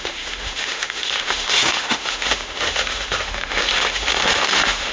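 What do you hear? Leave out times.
Crinkling rustle of tent nylon and gear.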